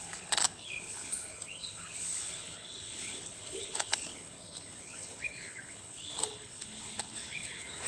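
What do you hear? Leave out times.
A small animal crunching and gnawing hard toast.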